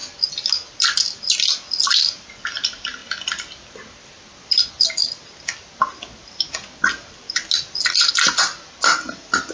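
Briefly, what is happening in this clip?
Alcohol-based perfume blend swirled in a small glass container.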